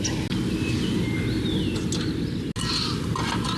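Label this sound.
birds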